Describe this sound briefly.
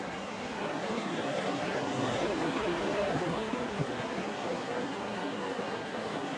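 Steady rushing noise of choppy, wind-blown sea water and wind, even and unbroken throughout.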